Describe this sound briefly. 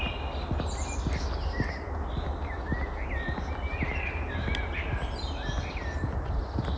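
Several small songbirds chirping and twittering, short calls following one another throughout, over a steady low rumble, with soft footsteps.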